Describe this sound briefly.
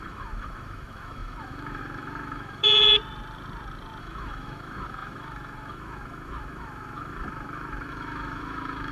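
Honda CD80 motorcycle's small single-cylinder engine running while riding over a rough track, with four short horn beeps.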